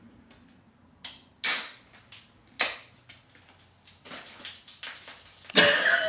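Aerosol spray can being handled: a few sharp clicks, each with a short hiss, then a denser run of rattling clicks and a loud burst near the end.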